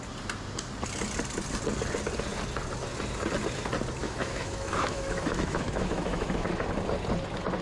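Mountain bike rolling down a rough trail: a steady rumble of tyres and wind on the camera microphone, with frequent small clicks and knocks as the chain and frame rattle over bumps.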